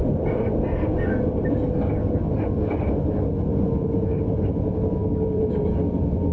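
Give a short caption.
Running sound heard aboard a JR 413 series resistance-control electric train car (KuMoHa 413-3): heavy steady rumble with a motor whine whose pitch falls slowly and steadily, as the train slows.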